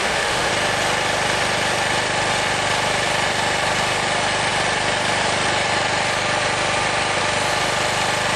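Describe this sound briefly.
12 hp gasoline generator engine running steadily on a Pantone-style GEET vapor carburetor, a constant loud drone with a steady hum that does not change in speed.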